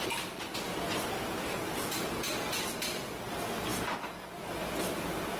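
Workshop machinery running, with a steady rumble and irregular clattering knocks.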